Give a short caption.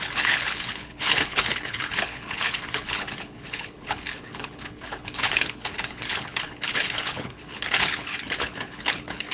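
Aluminium foil crinkling and crackling continuously as hands fold and crimp its edges tight to seal a foil packet, with a faint steady hum underneath.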